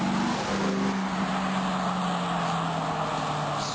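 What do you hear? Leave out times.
Chevrolet C5 Corvette Z06's LS6 V8, breathing through a Vararam ram-air intake, accelerating hard at full throttle.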